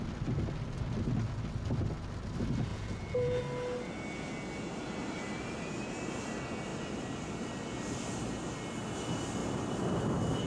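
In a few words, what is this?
jet engine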